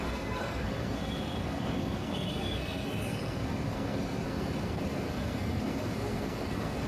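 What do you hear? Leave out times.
Congested road traffic running steadily, with vehicle horns honking several times over it.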